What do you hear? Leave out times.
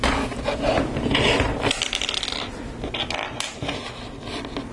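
Small plastic LEGO Technic parts handled: a run of sharp clicks as friction pins are pressed into a beam, and short rattling clatters as loose parts are picked through.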